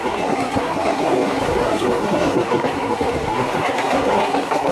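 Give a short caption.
Steel wheels of a moving metre-gauge passenger train running over the rails, heard from an open carriage window: a steady clatter with many clicks over the rail joints.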